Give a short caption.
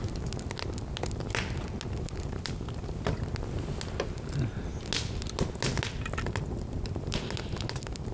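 Wood campfire crackling.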